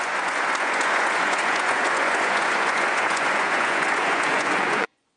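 Audience applauding, a dense steady wash of many hands clapping that cuts off abruptly about four and a half seconds in. After a brief silence another round of applause starts near the end, with separate claps easier to hear.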